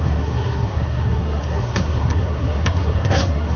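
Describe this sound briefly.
Steady low hum of an idling semi truck engine, with scattered sharp clicks and clatters of kitchen utensils and packaging being handled.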